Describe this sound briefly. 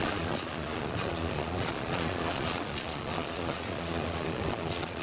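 Diesel freight locomotives running as they pass close by.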